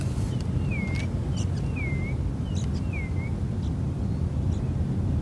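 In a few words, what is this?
bird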